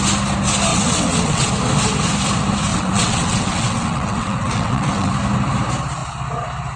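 A machine's steady low hum that drops away about six seconds in, with a few faint clicks.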